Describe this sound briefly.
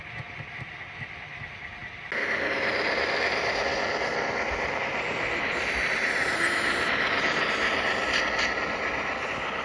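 A train on the rails: a low rumble.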